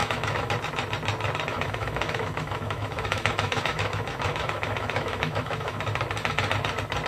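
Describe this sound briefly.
Wooden spinning wheel running steadily as yarn is spun: a continuous rapid clicking and whirring from the turning flyer and bobbin.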